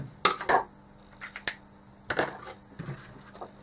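A plastic lid being marked with a felt-tip marker and handled on a work mat: a series of short scratchy strokes and light plastic clicks.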